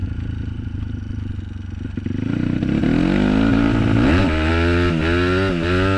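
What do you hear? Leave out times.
Bored-up and stroked Kawasaki KLX single-cylinder four-stroke dirt bike engine under hard riding, its pitch climbing and dropping repeatedly with throttle and gear changes.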